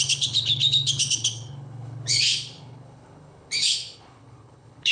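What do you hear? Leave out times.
Long-tailed shrike singing: fast rattling phrases of many short notes, broken by short pauses.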